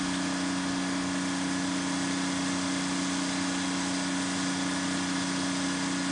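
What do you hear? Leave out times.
Pyke rail crane's engine running steadily at idle.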